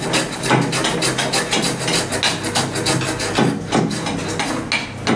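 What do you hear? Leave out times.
Small wooden-bodied Japanese hand plane (kanna) shaving a thin wooden kumiko strip held in an angled jig, in quick repeated strokes.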